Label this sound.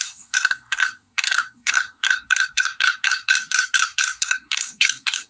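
wooden frog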